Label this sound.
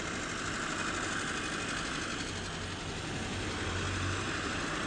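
fire engine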